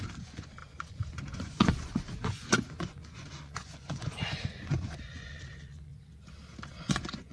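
Irregular clicks and knocks of hard plastic and metal parts as an Audi A8 D4 rear seat is worked loose by hand, with a few sharper knocks and some rustling in between.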